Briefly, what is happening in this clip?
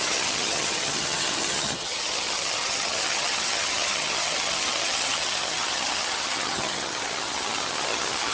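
Aubrey Falls, a large multi-channel waterfall on the Mississagi River, pouring steadily as a loud, even rush of water.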